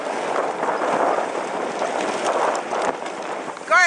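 Dog sled gliding over a packed-snow trail behind a running team: a steady scraping hiss from the runners on the snow, mixed with wind on the microphone.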